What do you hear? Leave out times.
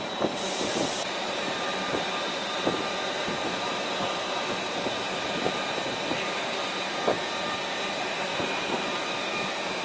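Electric rotary polisher running with a foam pad on a car body panel.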